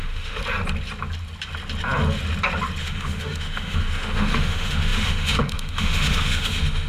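Strong wind buffeting the microphone in a steady low rumble, over water rushing and splashing along the hull of a Finn dinghy sailing hard in about 50 knots of wind, with scattered short splashes.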